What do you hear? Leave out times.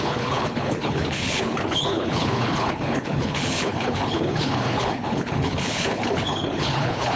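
Pneumatic rigid-box splicing machine running in continuous cycle.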